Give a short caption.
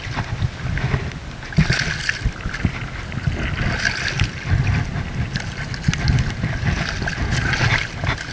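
Shallow water sloshing and splashing close by, with irregular low rumbling of wind on the microphone.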